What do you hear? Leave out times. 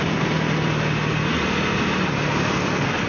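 Honda CB300R single-cylinder motorcycle engine running under way, its pitch rising and dropping several times as the rider opens the throttle and changes gear, over steady wind and road noise.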